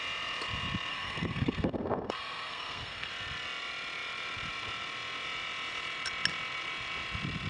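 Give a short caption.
Small DC-motor compressor and cooling fan of a homemade refrigeration plate running with a steady high-pitched whine.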